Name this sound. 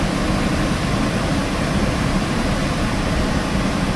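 car wash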